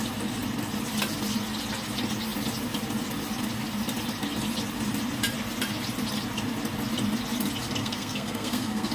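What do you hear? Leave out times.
Puff-pastry empanadas deep-frying in hot oil in a stainless steel wok: the oil sizzles steadily, with scattered crackling pops.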